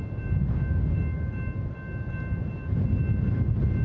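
Grade crossing warning bell ringing in a steady repeating pattern while the crossing gates lift, over a heavy low rumble.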